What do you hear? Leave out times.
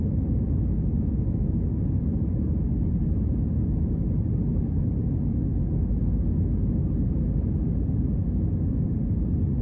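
Airliner's jet engines at takeoff thrust heard from inside the cabin over the wing, a loud, steady low rumble during the takeoff roll down the runway.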